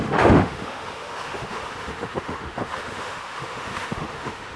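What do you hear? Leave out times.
Water rushing and splashing along the hull of a Beneteau Oceanis 361 sailing yacht under way, with wind buffeting the microphone.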